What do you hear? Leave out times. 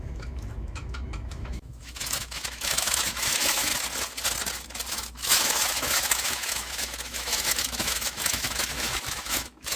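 Parchment paper crinkling as it is folded and scrunched around a rack of sauced ribs.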